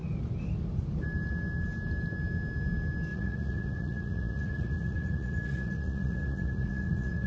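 A steady, high pure tone starts about a second in and holds unchanged to the end, over the low rumble of a vehicle's interior.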